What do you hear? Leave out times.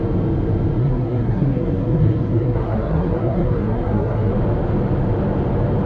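Single-engine propeller aircraft's engine and propeller running steadily, heard inside the cockpit while the plane taxis after landing.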